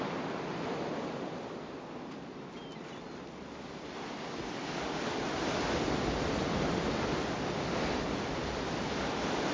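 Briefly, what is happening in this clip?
Ocean surf breaking on a beach.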